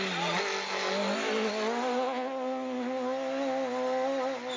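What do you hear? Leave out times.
Rally car engines revving hard through corners, one car after another, the pitch climbing and dropping repeatedly as the drivers lift off and change gear.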